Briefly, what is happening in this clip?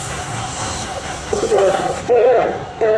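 A series of different train horns, several-note chime horns, sounded one clip after another in short toots and long held blasts, each a chord of several pitches.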